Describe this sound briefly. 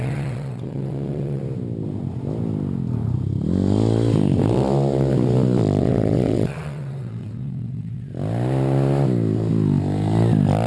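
Pit bike engine revving hard and easing off over and over, its pitch climbing in runs and dropping back between them, with a few short lulls.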